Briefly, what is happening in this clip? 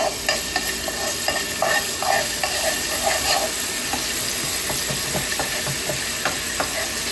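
Minced garlic sizzling in hot oil in a nonstick frying pan.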